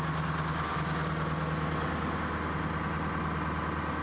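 Fishing boat's engine running steadily under way, holding a constant low pitch.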